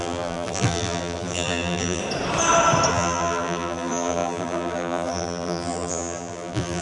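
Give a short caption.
Futsal match play in an echoing sports hall: the ball thudding off players' feet and the wooden floor.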